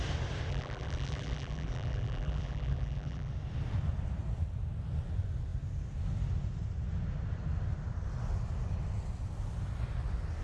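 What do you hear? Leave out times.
Boeing 737-400's CFM56-3 turbofan engines at takeoff thrust on the takeoff roll.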